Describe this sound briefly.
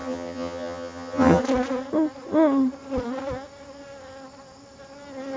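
Honeybees buzzing around an open top-bar hive: a steady hum that swells now and then as bees fly close. A few sharp clicks and knocks cut through.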